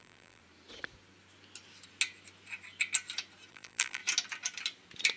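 Chevy 350 small-block engine block being turned over on its engine stand: a knock about half a second in, then a run of sharp, irregular metallic clicks and clanks from the stand's rotating head.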